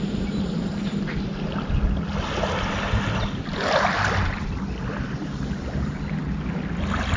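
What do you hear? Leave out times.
Small waves washing up on a sandy beach.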